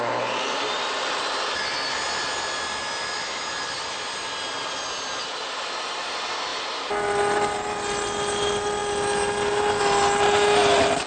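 Jobsite table saw running and cutting a pine shiplap board lengthwise to width. About seven seconds in the sound changes to a louder, steadier hum with a clear tone as a second pass is cut along the fence, and it stops shortly before the end.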